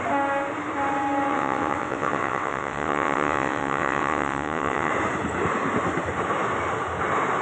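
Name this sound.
train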